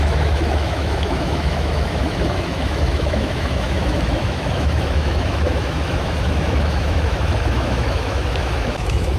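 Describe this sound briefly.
Shallow creek running steadily over rocks and stones: a continuous rushing water sound.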